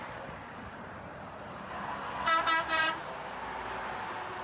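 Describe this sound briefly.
Semi-trucks passing close by at highway speed and sounding their air horns.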